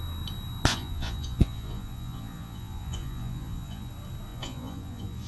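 Metal spatula pressing slivered almonds into a slab of milk barfi on a plate: two sharp clicks a second and one and a half seconds in, the second with a short ring, then faint soft taps over a steady low hum.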